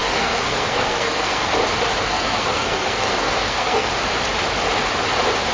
Soundscapes > Urban
Thunderstorm in the city
A thunderstorm from my terrace, with the sound of rain falling on the shed.
field-recording, lightning, rain, rainstorm, storm, thunder, thunderstorm, weather